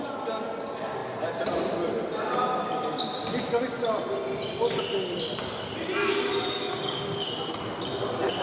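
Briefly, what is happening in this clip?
Indoor handball game: the ball bouncing on the wooden floor, shoes squeaking and players calling out, echoing in a large sports hall.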